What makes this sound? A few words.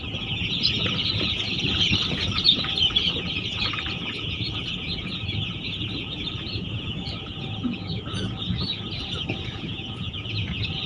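chicks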